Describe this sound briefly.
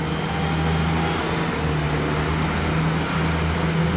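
DB class 622 (Alstom Coradia LINT 54) diesel multiple unit passing on the station track: a steady low drone from its diesel engines under a thin high whine, growing a little louder as it comes by.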